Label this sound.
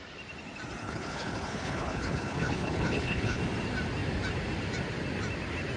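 goose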